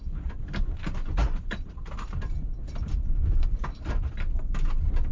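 A van's loose contents and fittings rattling and clinking irregularly as it jolts slowly over a rough, rutted dirt road, over a low rumble of engine and tyres, heard from inside the cab.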